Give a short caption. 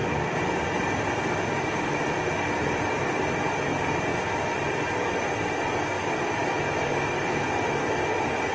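Gas stove burner running under a wok of boiling water: a steady rushing noise with the bubbling of the pot, unchanging throughout.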